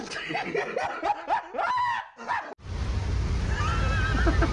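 High-pitched voices squealing and laughing in play, in a rapid string of short rising-and-falling calls. After nearly three seconds they stop abruptly, giving way to steady background noise with a voice faintly behind it.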